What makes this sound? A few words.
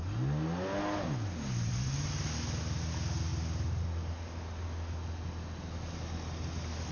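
jet ski engine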